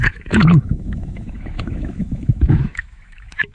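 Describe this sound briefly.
Water gurgling and sloshing around a camera held just under the sea surface, in uneven surges with scattered clicks and knocks.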